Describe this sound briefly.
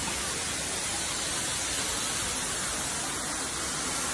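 Düden Waterfall's falling water pouring into its plunge pool: a steady, dense rushing roar with no break.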